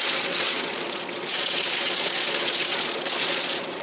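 Clear plastic oven cooking bag crinkling as it is pulled open and pushed back, in two long stretches, the second starting about one and a half seconds in.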